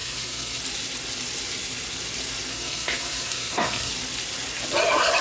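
Steady sizzling hiss of cooking on the stove, with two light knocks about three seconds in. About five seconds in, a spoon starts stirring and scraping through the thick potato and parsnip puree as the salt and pepper are worked in.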